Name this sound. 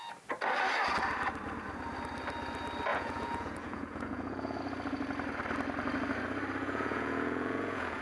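engine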